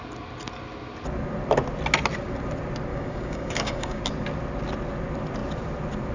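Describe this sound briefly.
Thin PET plastic strips cut from a juice bottle crinkling and clicking faintly as fingers bend them.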